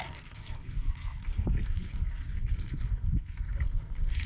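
Water sloshing and splashing against the hull of a small skiff, with a low rumble of wind and water throughout. There are hissing splashes at the start and near the end, and a couple of soft knocks in between.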